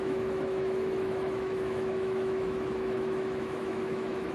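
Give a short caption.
EF81 electric locomotive hauling a container freight train slowly past: a steady humming tone over the even noise of the train running.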